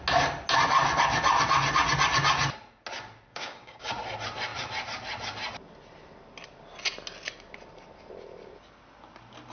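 Flat hand file rasping across a copper handle blank clamped in a steel vise. It goes in quick rough strokes: a run of about three seconds, two single strokes, then a second shorter run. After that there are only a few light clicks.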